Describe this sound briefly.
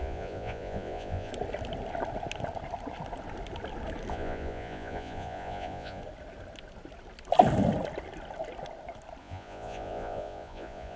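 Muffled underwater sound of water moving around a camera's waterproof housing, a steady gurgling wash.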